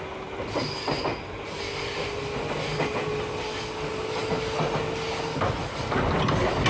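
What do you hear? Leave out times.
Running sound of a 211 series electric train, heard inside the motor car: the DC traction motors whine in a tone that rises steadily in pitch as the train gathers speed.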